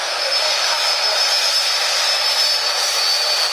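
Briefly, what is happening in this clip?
Boeing 757-200 freighter's twin jet engines running loud: a steady roar with a high whine that drifts slowly down in pitch.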